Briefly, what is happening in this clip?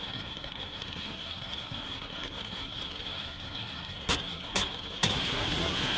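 Steady rushing wind noise on the microphone of a camera riding on a moving vehicle.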